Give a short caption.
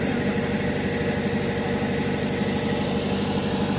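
A vehicle engine running steadily.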